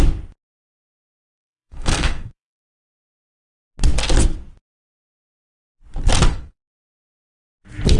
Recorded a window lever to use as a train emergency brake in my audio play.